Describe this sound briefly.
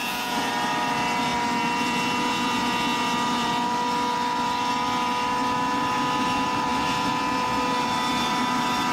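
Goped's modified CY47 two-stroke engine with a Know Fear expansion-chamber pipe, running under way at nearly steady revs.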